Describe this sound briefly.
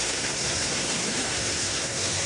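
Heavy rain pouring down on tree leaves, a loud, steady hiss.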